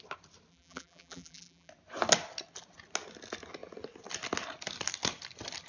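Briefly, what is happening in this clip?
Clear plastic shrink-wrap on a cardboard trading-card box being slit with a box cutter and torn, crinkling and crackling.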